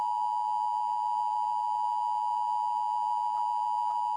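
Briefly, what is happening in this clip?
US Emergency Alert System broadcast tones for an AMBER alert.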